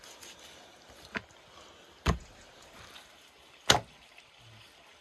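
Knife work on a wooden cutting board: a light tap about a second in, then a heavy thump and a sharp knock about a second and a half apart.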